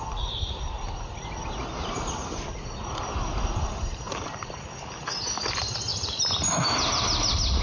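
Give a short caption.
Outdoor nature ambience: many birds chirping and calling over a steady background hiss and low rumble, beginning after a brief silence.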